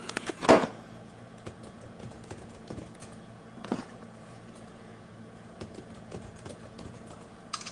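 Scattered keystrokes on a computer keyboard as a password is typed, with a louder knock about half a second in.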